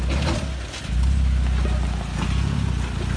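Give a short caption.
Third-generation Toyota Tacoma crawling slowly over rocks, its engine rumbling at low revs and rising and falling with the throttle.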